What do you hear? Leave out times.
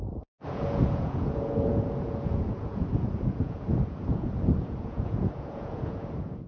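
Wind buffeting the microphone.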